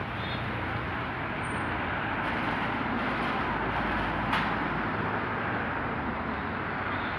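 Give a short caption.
A line of cars and SUVs driving past close by one after another.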